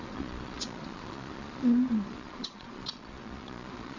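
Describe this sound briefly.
Close-miked eating sounds: a few sharp wet mouth clicks and lip smacks while chewing a mouthful of rice and spicy side dishes.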